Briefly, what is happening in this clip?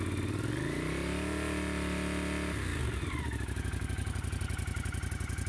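Honda CX500's liquid-cooled V-twin idling steadily on the stand.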